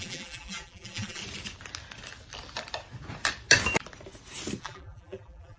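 Packaged hamster supplies being handled: plastic wrapping and card packs rustling and tapping as they are picked up and swapped between hands, with a louder rustle about three and a half seconds in.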